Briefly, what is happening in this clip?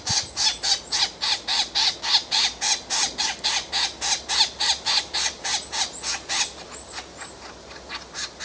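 Green woodpecker nestlings begging for food at the nest hole.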